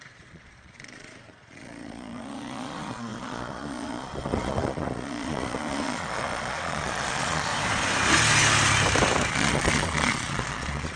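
Kawasaki Bayou KLF400 ATV's single-cylinder four-stroke engine revving up and down under load as the quad is ridden out of a deep mud rut. It is faint at first and grows louder from about one and a half seconds in, with scattered thumps, loudest a little past the middle.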